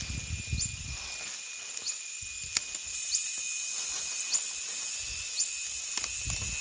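Steady high-pitched insect drone, with short chirps repeating about once a second, over low rumbling that is strongest at the start and end.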